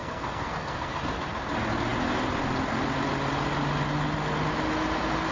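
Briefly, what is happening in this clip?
Heavy diesel engine of earthmoving machinery running, its engine speed changing a few times.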